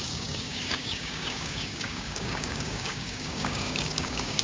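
Outdoor background noise: a steady low rumble with scattered short, high chirps and ticks.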